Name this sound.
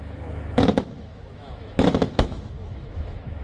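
firework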